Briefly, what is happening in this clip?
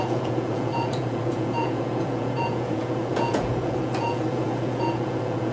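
Steady low hum of running cystoscopy equipment.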